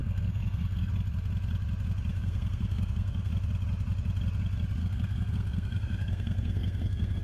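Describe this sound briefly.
1969 Corvette's 350 cubic-inch small-block V8 idling steadily through its factory side-pipe exhausts, a deep even pulsing.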